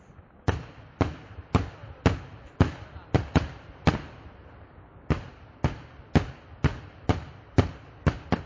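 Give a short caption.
Daytime aerial fireworks.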